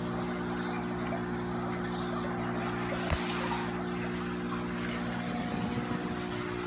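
Steady hum of running aquarium equipment with water trickling and splashing, and a single sharp click about three seconds in.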